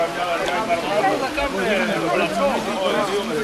Crete, Samaria Gorge - hikers
hikers resting by a mountain stream